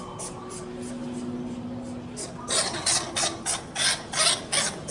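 Rapid, repeated rasping hisses from a cat-and-bandicoot-rat stand-off, about three to four a second. They grow much louder and coarser a little past halfway. It is the snake-like threat hissing that drew the girl outside.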